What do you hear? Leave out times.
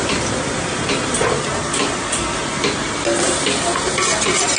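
A metal ladle scrapes and knocks against a hot kadhai as thick chicken masala is scooped out onto a plate, over a steady sizzle.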